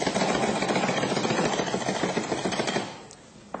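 Hand-operated nut grinder working rapidly through pine nuts: a fast, continuous grinding rattle for about three seconds that then stops.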